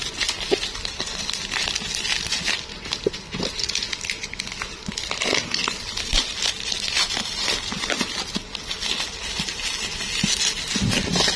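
Plastic bubble wrap crinkling and crackling as it is handled and cut open with a utility knife, in many irregular short crackles, with one sharper click about six seconds in.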